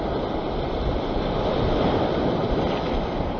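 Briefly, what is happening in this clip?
Waves washing against sea rocks, with wind buffeting the microphone.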